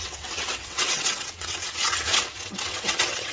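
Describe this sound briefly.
Glossy plastic packaging bag crinkling as it is handled and pulled open, an irregular run of crackles with sharp peaks.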